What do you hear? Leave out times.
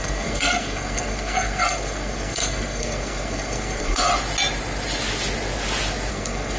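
Pancakes cooking on a flat nonstick pan: a faint sizzle, broken by scattered light taps and scrapes on the pan as the pancakes are flipped and lifted off.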